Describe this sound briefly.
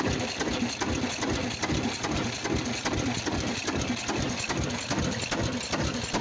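Ruston Hornsby-type stationary diesel engine running steadily at slow speed.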